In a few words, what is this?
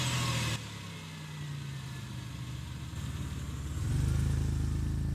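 car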